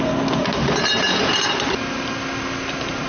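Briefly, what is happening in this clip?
Sealed-unit compressor cutting machine at work.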